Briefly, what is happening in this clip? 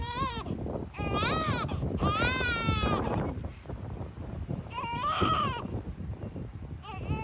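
Newborn baby crying while being wrapped in fabric.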